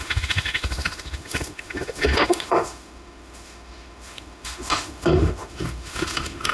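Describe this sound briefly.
Rusty metal parts of an old hand drill being handled and set down on a wooden workbench: scattered sharp knocks and clinks with scraping and rubbing between them.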